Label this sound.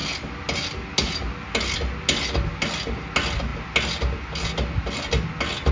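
ratchet wrench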